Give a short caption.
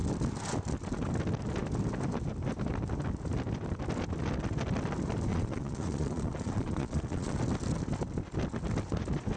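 Wind buffeting the microphone of a bicycle-mounted camera at descending speed, a loud, rough, fluttering rush, over the rumble of road-bike tyres on asphalt.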